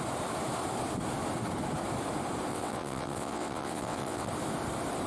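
Heavy surf breaking in a steady rush, with wind on the microphone and a brief thump a little under one and a half seconds in.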